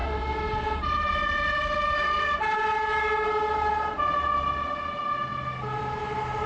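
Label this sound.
siren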